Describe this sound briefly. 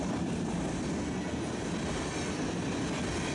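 CN freight train cars rolling past over the level crossing: a steady, loud rumble of steel wheels on the rails.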